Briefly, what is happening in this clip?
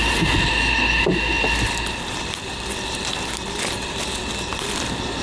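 Plum branches and leaves rustling, with scattered small snaps and clicks, as ripe plums are picked by hand. Under it runs a steady drone of several high held tones.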